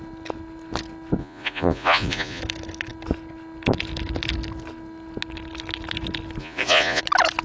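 Scattered light clicks and taps of small screws being handled and fitted into the bottom of a black plastic project box, the sharpest about one and a half and three and a half seconds in. A faint steady hum sits underneath.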